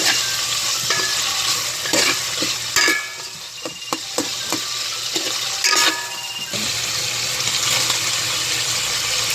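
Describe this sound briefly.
Chicken, onion and garlic sizzling in oil in a metal pot, with a steady frying hiss.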